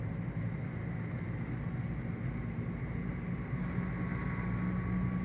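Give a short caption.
Steady engine and road noise inside a moving car's cabin on a wet road, an even hum without change.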